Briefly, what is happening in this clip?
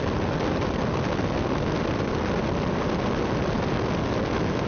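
Cessna 152's four-cylinder Lycoming O-235 engine and propeller running steadily in flight, heard from a camera mounted outside the airframe, with wind rushing over the microphone. The sound stays the same throughout, with no change in engine speed.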